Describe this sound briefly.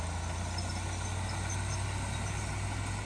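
Heavy diesel engine of earthmoving machinery running steadily under load, its pitch dropping and rising again a few times as it works.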